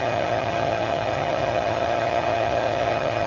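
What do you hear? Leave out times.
Metal lathe running, its spindle turning a tractor steering joint while the tool cuts back the worn, pitted seal surface.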